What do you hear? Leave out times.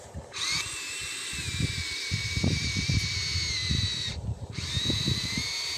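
Huina RC excavator's electric motors whining, the pitch sliding up and down as it moves.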